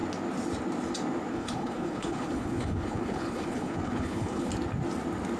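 A lime half squeezed by hand over a plate of rice, its juice dripping, then fingers squishing and mixing rice and chicken curry on a steel plate, with a few sharp little clicks.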